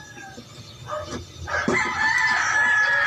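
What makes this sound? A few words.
rooster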